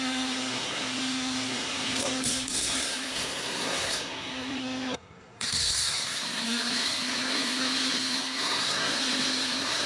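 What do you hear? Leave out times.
Arc welding: three stretches of crackling hiss from the welding arc.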